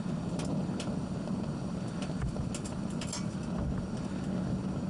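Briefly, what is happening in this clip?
Ooni gas burner's two big jet burners alight inside the Ooni Karu pizza oven, giving a steady hum of burning gas. Scattered sharp clicks sound over it.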